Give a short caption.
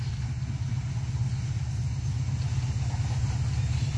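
Hyundai Rotem diesel locomotive approaching with a container train, its engine a steady low rumble that grows gradually louder as it nears.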